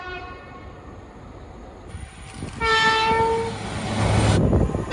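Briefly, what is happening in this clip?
Horns of several passenger trains sounding as they pass at speed. The blasts range from short repeated toots to longer held notes, and some fall in pitch as the train goes by, over the rumble of the passing train. The sound breaks off abruptly several times as one pass gives way to another.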